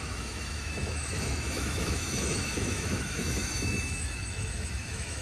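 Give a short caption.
Freight cars of a Norfolk Southern train rolling past over the rails: a steady rumble with high-pitched wheel squeal.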